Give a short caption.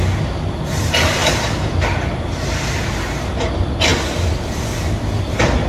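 A lorry engine idling with a steady low rumble.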